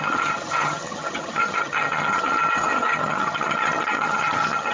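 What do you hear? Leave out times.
Engine-driven sugarcane crusher running steadily: a constant machine drone with a steady high tone and rapid clatter.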